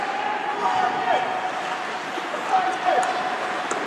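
Ice hockey game sound in a rink: a steady murmur of distant voices from the stands and the ice.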